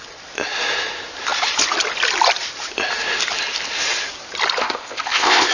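Shallow water splashing and sloshing around a lake sturgeon as it thrashes while held by hand, in short irregular splashes.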